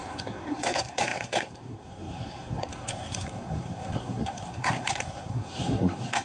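Claw hammer hitting an old laptop: three sharp blows in quick succession about half a second in, then four more spaced strikes and cracks in the second half as the casing is broken open.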